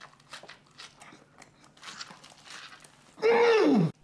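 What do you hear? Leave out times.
Eating and kitchen sounds.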